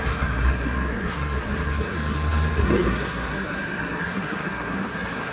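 Low rumble of a passing vehicle that fades out about two and a half seconds in, with a faint steady whine and a few light clicks over it.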